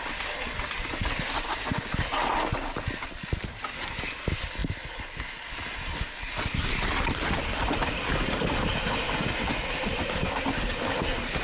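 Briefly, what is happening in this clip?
Mountain bike descending a dirt singletrack at speed: tyres rolling over dirt and leaf litter, with a low rumble and constant irregular rattling and knocking from the bike over bumps.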